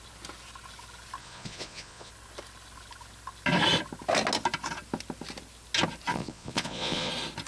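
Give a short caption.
Handling noise: scattered knocks, taps and rubbing as the camera and toys are moved about.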